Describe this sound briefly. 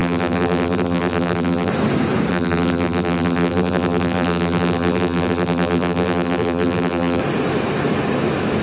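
Boat engine running steadily while under way, a constant drone.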